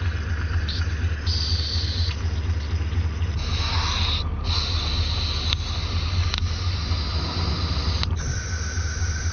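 Aerosol cleaner hissing out through its red extension straw in several bursts of spray, with short breaks between them, over a steady low rumble.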